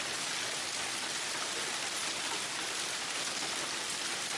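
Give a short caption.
Hailstorm.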